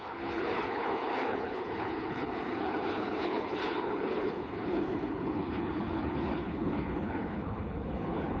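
Boeing 757 jet airliner climbing out just after lift-off, its engines at take-off power giving a loud, steady jet roar.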